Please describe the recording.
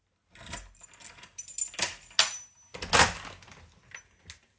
Sound effects > Other mechanisms, engines, machines
Unlocking Door
The sound of a key unlocking a door. Recorded using a Google Pixel 9a phone. I want to share them with you here.
door, key, keys, Unlocked, unlocking